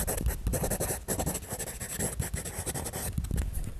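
Pen scratching on paper as lines are drawn, in many short, irregular strokes: busier in the first second and again near the end, sparser in between.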